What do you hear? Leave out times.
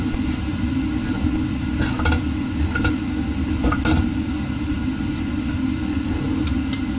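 Wooden chopsticks clicking and knocking against a stainless steel wok of noodles a few times.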